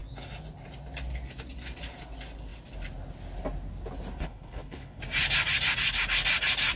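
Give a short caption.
Hand sanding of a debarked wooden staff: sandpaper on a block rasping back and forth along the wood in fast, even strokes, first grade of the hand sanding.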